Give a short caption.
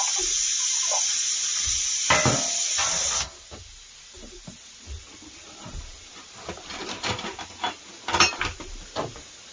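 Steam hissing out of an aluminium pressure cooker's valve as its pressure is let off.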